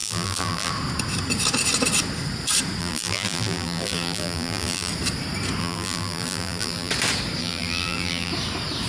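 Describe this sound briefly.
A heavy knife shaves and chops the hard rind off a purple sugar cane stalk.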